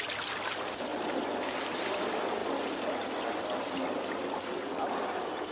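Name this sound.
fountain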